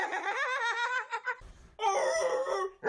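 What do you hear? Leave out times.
An animal howling: three long wavering cries, the first rising in pitch.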